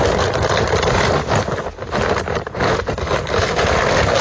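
A large plastic dog food bag rustling and crinkling as it is handled, with scattered small clicks and crackles.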